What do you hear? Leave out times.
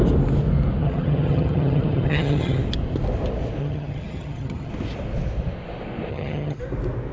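Steady low rumble of road traffic on the bridge mixed with wind noise on the camera microphone, with a few sharp knocks from fishing gear being handled on the concrete.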